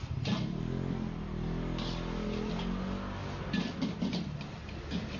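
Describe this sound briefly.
Street traffic: a motor vehicle's engine passes with its pitch shifting down and up, over a steady low engine hum, with a few sharp knocks scattered through.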